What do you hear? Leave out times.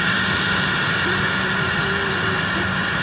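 Jet engine noise across an airport apron.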